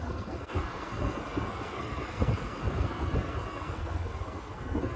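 Motorcycle riding along, its engine and road noise heard steadily from the rider's seat.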